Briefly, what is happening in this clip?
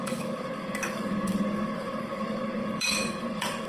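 Metal spoon stirring macaroni and béchamel sauce in a bowl, clinking against the bowl's side at irregular intervals, each clink ringing briefly.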